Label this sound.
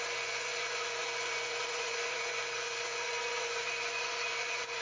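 metal lathe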